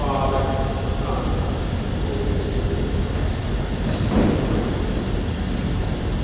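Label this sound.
voice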